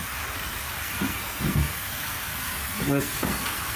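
Steady hiss of rain falling on the shop building, with a couple of faint low bumps in the first two seconds.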